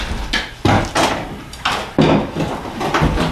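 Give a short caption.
A loose steel front fender being handled and fitted against a Studebaker's front end: a series of irregular knocks and clunks.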